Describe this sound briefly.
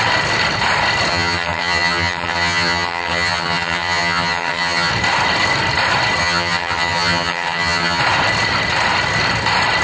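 Century-old portable steam engine (Lokomobil) running steadily under belt load.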